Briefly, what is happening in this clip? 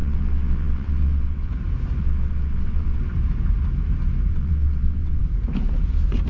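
Car being driven.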